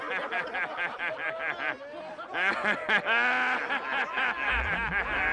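Several young men laughing and snickering together in rapid overlapping bursts, jeering laughter. A low rumble joins in about four and a half seconds in.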